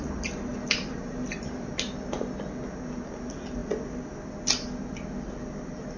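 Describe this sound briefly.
Close-up eating sounds: a person chewing chicken biryani with wet mouth smacks and sharp clicks at irregular intervals, over a faint steady hum.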